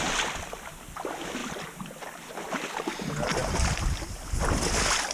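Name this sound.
wind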